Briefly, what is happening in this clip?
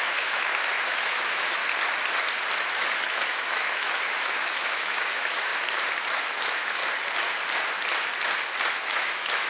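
Large audience applauding.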